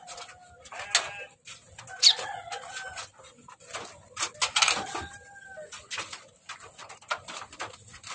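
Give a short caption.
Clicks and knocks of a wooden sliding door and wire mesh on a bird aviary as small birds are let in, with scattered farm-animal calls in the background.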